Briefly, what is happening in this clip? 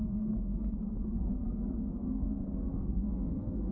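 Riding noise from a bicycle picked up by a handlebar camera: a steady rumble of tyres on pavement and wind on the microphone, with a low steady hum underneath.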